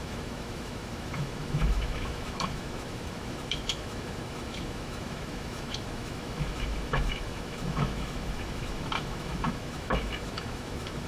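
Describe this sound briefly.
Irregular light clicks and taps of small containers and tools being picked up, set down and opened on a watchmaker's bench, including a plastic oil pot. A faint steady hum runs underneath.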